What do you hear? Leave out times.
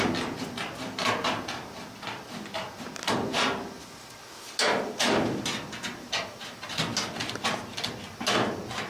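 Sheet-metal duct sections clanging and banging as a tight-fitting new return-air duct piece is forced into place, an irregular run of metallic knocks with ringing tails.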